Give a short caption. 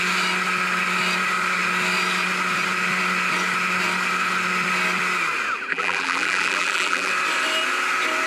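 Carving chainsaw running at high speed while the nose of its bar trims the edges of a small wooden heart.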